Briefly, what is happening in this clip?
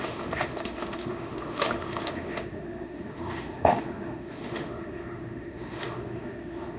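Plastic gold pan being swirled and tilted in a tub of water to wash off pay dirt: faint water sloshing with scattered clicks of gravel and small stones knocking in the pan, over a steady low hum.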